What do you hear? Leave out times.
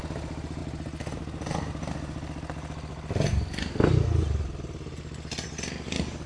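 Honda 400EX quad's single-cylinder four-stroke engine idling.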